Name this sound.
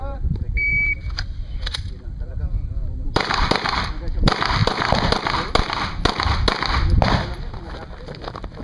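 rifle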